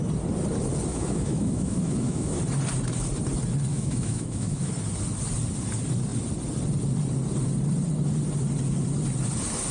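Skis running fast over slushy spring snow, a steady hiss under a low rumble of wind buffeting the camera's microphone. Near the end the skis turn sideways and the hiss grows brighter as they skid.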